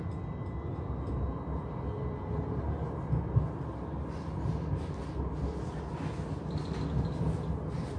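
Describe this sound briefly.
Interior running noise of a Pesa Twist 147N low-floor tram in motion.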